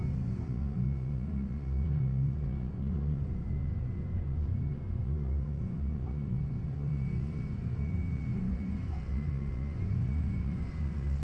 Rubbing Glances - Visit #4
Construction site of the old Military base Molitor
Nancy, France